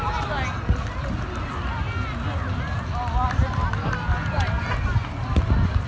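Several high-pitched voices of children at play, calling and chattering over one another at a distance, over a steady low rumble, with a sharp knock about half a second in and another near the end.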